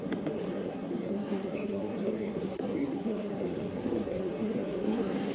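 Steady low background hum of the open bush, with a few faint clicks near the start and three short, faint high chirps.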